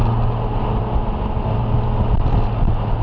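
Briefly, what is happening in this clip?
Touring motorcycle engine running while under way, its pitch shifting up and down as the rider speeds up and eases off through the bends, over a steady rush of wind and road noise.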